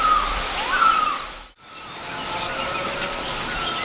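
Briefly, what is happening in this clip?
Forest birds calling: one bird repeats a short falling note over and over.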